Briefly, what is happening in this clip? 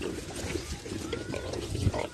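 Goats feeding close up on pellets spread on the ground, with irregular crunching and chewing clicks.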